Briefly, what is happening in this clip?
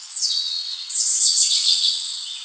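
Wild birds calling and singing.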